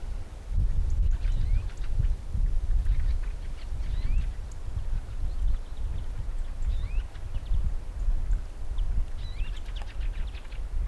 birds chirping in a Chalpowski alley nature reserve
27 January